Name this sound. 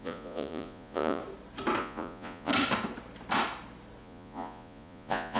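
food processor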